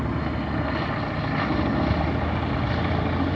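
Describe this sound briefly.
Tecnam P2008 light aircraft's propeller engine running as it rolls along the runway, growing steadily louder as it draws near.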